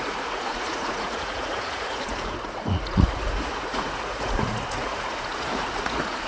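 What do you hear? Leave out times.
River water flowing steadily over shallows, a continuous rushing babble.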